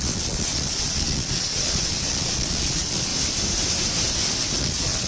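Heavy rain mixed with hail pouring down onto a wet street, a steady loud hiss, with wind buffeting the microphone into a low rumble.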